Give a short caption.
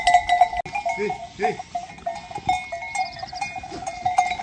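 Livestock bells clanking continuously on a flock.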